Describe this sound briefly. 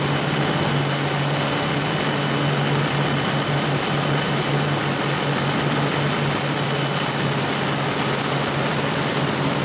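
Twin Scania 12-litre six-cylinder diesel engines of a high-speed boat running steadily at high power, a strong low hum under a dense, even rushing noise that does not change.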